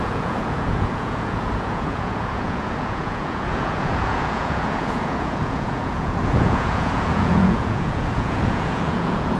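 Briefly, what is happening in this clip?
City street traffic: a steady noise of cars passing on a wet road.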